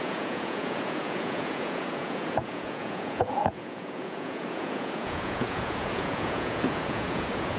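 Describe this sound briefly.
Creek water rushing steadily below, a dense even hiss of fast-moving water.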